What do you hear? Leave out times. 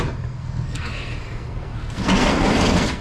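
A pickup truck's engine idling.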